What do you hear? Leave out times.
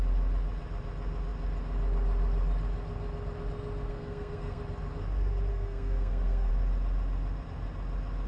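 Excavator diesel engine running, heard from inside the cab.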